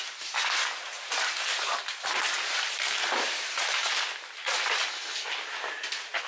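Footsteps of a person walking, a string of short scuffing steps at an uneven pace of about one or two a second.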